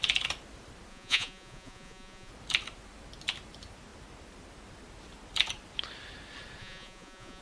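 Sparse computer keyboard keystrokes and mouse clicks: a quick cluster of keystrokes near the start, then single clicks about a second or more apart.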